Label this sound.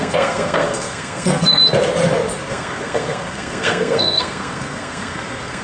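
appliance beep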